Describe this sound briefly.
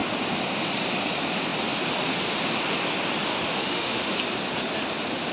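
Steady rushing of water pouring out of a dam's open spillway gates and churning down the river rapids below.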